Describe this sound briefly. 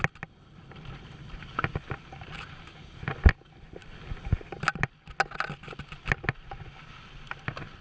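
Mountain bike descending fast over a rocky dirt trail: a continuous rush of tyre and wind noise, broken by frequent irregular sharp clatters and knocks as the bike hits bumps and rocks.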